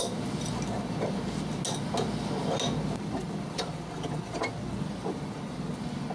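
Irregular light metal clicks and clinks of a three-jaw gear puller as its jaws and screw are fitted and adjusted on an electric motor's rotor shaft, in setting up to pull off a bearing.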